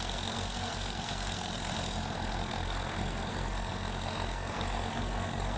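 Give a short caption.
Belarus 510 tractor's four-cylinder diesel engine running steadily at a constant speed with an even low beat, driving a wheat thresher.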